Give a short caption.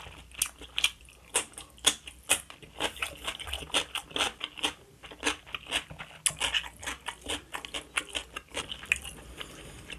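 A person eating jajangmyeon noodles: chewing and sharp clicks of wooden chopsticks against the plate.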